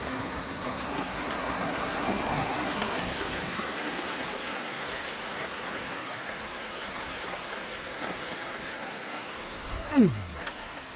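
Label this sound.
stream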